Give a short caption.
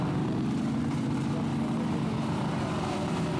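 Off-road truck engines running hard under load in deep mud.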